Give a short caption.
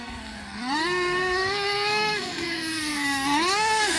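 HPI RC truggy's 4.6 cc nitro engine revving up and down in bursts of throttle as the truggy drives closer, getting louder as it approaches.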